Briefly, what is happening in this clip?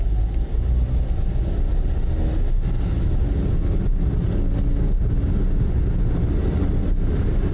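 Car pulling away from a stop and driving on.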